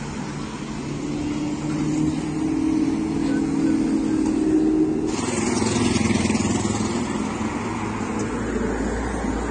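Cars and a motorcycle driving past on a city street, engines running over steady traffic noise, with the sound changing abruptly twice.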